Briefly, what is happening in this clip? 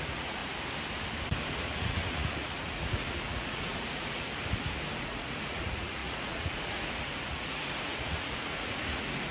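Sea surf: waves washing and breaking on the shore in a steady rush.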